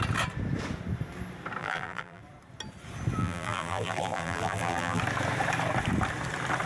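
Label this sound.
stirring water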